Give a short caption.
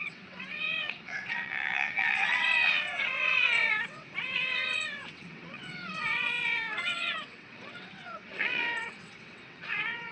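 Several kittens meowing over and over, short high-pitched meows overlapping one another, as they beg for food.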